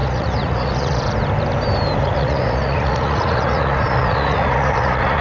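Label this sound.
aircraft engine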